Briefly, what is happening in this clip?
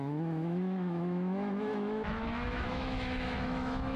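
Rally car engines revving hard and dropping back over and over as they change gear and lift off for corners, one car after another, with skidding and tyre squeal at times.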